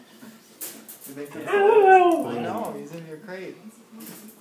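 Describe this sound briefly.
A dog whining.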